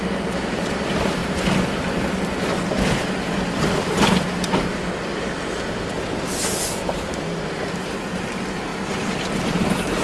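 Inside the cabin of a Toyota LandCruiser 60 Series driving on a rough dirt track: a steady engine drone under road noise, with a few knocks and rattles over bumps.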